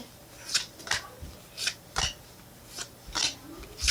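Pokémon trading cards being flipped through by hand, each card slid off the front of the stack and snapped onto the back, giving about five short, soft card flicks at uneven intervals.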